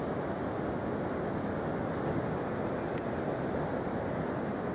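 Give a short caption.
Steam locomotive Kerr Stuart 4185's whistle.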